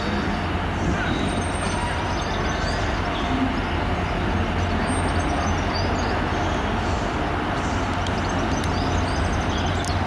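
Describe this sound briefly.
Class 60 diesel locomotive approaching slowly with a freight train, its eight-cylinder Mirrlees diesel engine giving a steady low hum that grows gradually louder as it nears.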